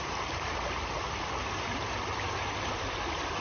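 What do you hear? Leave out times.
Stream water rushing steadily over rocks and through shallow rapids.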